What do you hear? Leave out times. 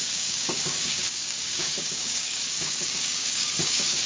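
Beef sizzling steadily in a hot steel wok, with several short knocks of a cleaver on a wooden chopping block as the seared beef is sliced.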